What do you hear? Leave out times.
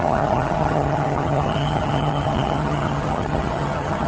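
Motorcycle running steadily in traffic, with engine hum and road noise.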